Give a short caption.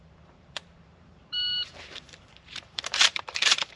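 A shot-timer beep.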